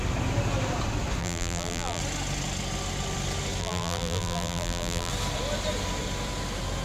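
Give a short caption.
Diesel engine of a compact excavator running steadily.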